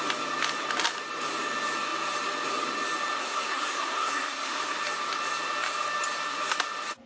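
Steady hum of shop machinery running, with a few light clicks as the steel tool holder is handled on the bench. Near the end the hum cuts off abruptly and a quieter, lower hum takes over.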